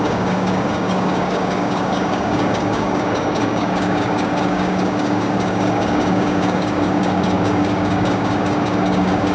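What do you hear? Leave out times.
Machinery of a small feed pellet plant running: a steady electric-motor hum over dense mechanical noise from the mixer and screw conveyors.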